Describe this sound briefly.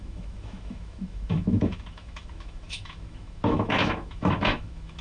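Scattered clicks and knocks of hand work on an engine: a clear plastic hose being worked onto the raw-water pump fitting and its hose clamp tightened with a screwdriver.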